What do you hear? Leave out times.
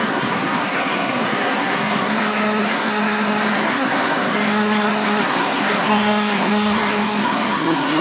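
Renfe Cercanías Civia electric commuter train moving through the platform, its traction motors whining and rising in pitch as it gathers speed.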